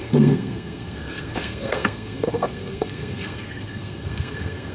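Scattered light clicks and taps of small plastic toy animals being picked up and put down while being collected out of the muck.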